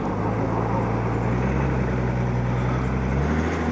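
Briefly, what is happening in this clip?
2020 GMC Sierra's 3.0-litre Duramax inline-six turbodiesel pulling the truck through offset ruts.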